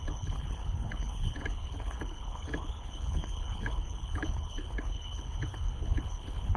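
Footsteps of someone walking a park trail, soft irregular steps, over a steady high-pitched hum and a low rumble.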